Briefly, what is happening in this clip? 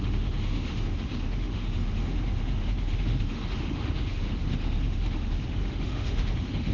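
Diesel bus engine running with a steady low rumble and road noise, heard from inside the bus cabin as it drives slowly over a rough, unpaved road.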